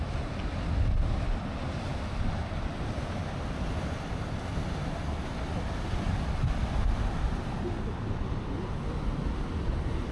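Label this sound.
wind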